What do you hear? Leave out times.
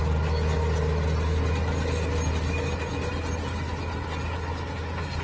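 Heavy diesel engine of an earth-moving machine running steadily under work, its pitch shifting slightly.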